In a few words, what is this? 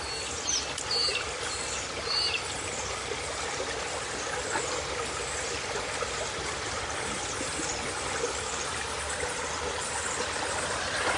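creek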